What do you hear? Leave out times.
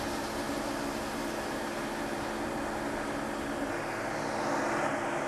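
Combine harvester's diesel engine running steadily at working speed.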